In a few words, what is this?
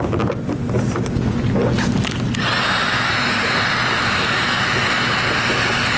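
heat gun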